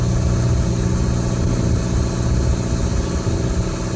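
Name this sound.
boat engine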